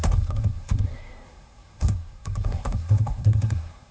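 Typing on a computer keyboard: a quick run of key clicks, a short pause a little before the middle, then more keystrokes.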